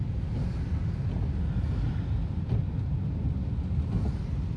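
Steady low rumble of a car driving, heard inside the cabin: tyre and road noise on wet asphalt over the engine. A faint knock comes about three seconds in.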